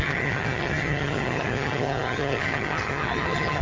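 Indistinct chatter of several people's voices, overlapping and steady.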